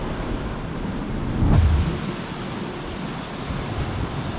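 Sea rushing along the hull of a sailing catamaran under way, with wind on the microphone. A brief, louder low buffet comes just under two seconds in.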